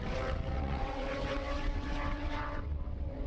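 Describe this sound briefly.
Rally cars driven flat out on an asphalt stage, engines revving hard and dropping back with each gearshift.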